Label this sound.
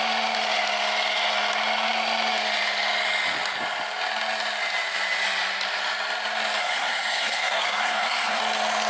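model engine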